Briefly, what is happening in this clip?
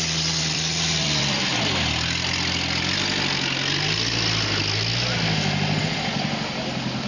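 A heavily loaded truck's engine revving hard, its pitch rising and falling again and again as it struggles to get across a muddy, rutted stretch of dirt road.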